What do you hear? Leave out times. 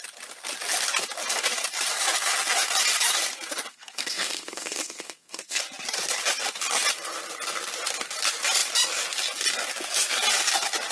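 Red and blue latex 260Q modelling balloons squeaking and rubbing against each other as they are twisted and fitted together by hand.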